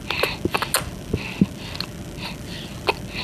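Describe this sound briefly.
Baby sucking on her thumb and fingers: a dozen or so irregular, sharp wet sucking clicks and smacks from her mouth.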